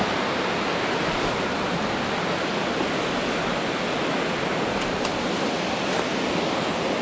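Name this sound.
creek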